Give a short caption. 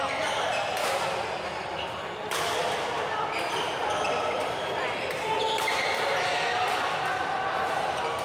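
Badminton play in a large hall: rackets hitting the shuttlecock with sharp, irregular cracks, over the chatter of players' voices.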